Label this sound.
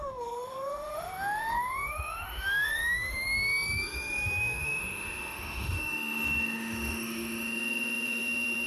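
RC helicopter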